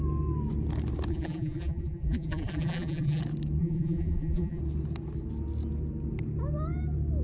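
Street cats meowing: one meow at the start, a longer one about five and a half seconds in, then a quick run of short meows about six and a half seconds in, over a steady low rumble.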